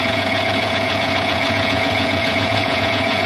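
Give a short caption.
Metal lathe running, its motor and gearing giving a steady hum with a constant whine, while a ball-turning attachment cuts a sphere on the bar.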